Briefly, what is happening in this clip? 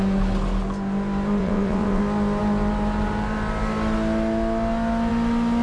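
Toyota MR2 race car's engine heard from inside the cabin, pulling hard on track.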